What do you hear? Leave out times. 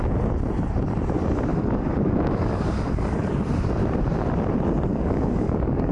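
Steady wind noise buffeting the microphone.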